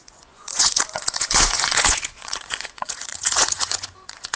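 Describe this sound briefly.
Foil wrapper of a Panini Contenders football card pack being torn open and crinkled by hand.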